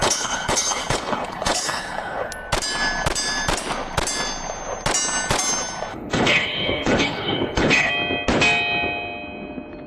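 A string of about fifteen 9mm pistol shots (Lone Wolf Dusk 19) at an irregular pace, each followed by a metallic ring. The ringing trails off near the end.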